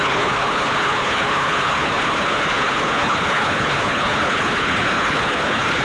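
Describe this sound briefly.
Calmato ultralight aircraft in cruise flight, heard from inside the cabin: loud, steady engine and airflow noise with a faint, constant engine tone underneath.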